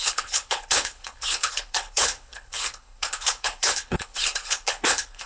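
VSR-10-type airsoft bolt-action sniper rifle with a Laylax M170 upgrade spring being cycled and fired in quick succession: clicking and rattling of the bolt being lifted, drawn back against the heavy spring and closed, with a sharp snap of the piston on each shot, four shots about every one and a half seconds.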